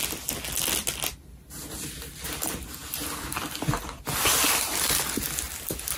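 Paper and plastic crinkling and rustling as a rolled diamond-painting canvas in its white paper wrap is handled and unrolled, with scattered small clicks. The rustling pauses briefly around one and a half seconds in and grows louder and denser in the second half.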